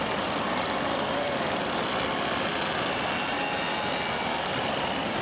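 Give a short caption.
Many vintage 50cc two-stroke moped engines running together as a long line of mopeds rides slowly past: a steady, dense mix of overlapping engine notes rising and falling as the machines go by.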